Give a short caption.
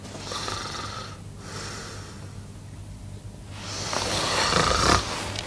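A man snoring in his sleep: slow, noisy breaths.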